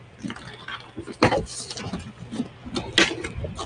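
Craft tools and paper handled on a tabletop: three sharp knocks, the loudest about three seconds in, as a plastic paper trimmer is moved across the table and set down, with light rubbing of paper between them.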